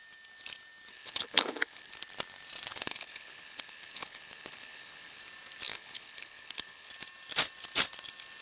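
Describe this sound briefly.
Irregular metallic clicks, knocks and rattles of hand work with an engine hoist and its lifting chain as a heavy lathe threading attachment is hoisted and set down. A faint steady high whine runs underneath.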